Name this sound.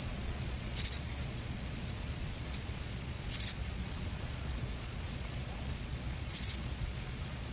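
hair curler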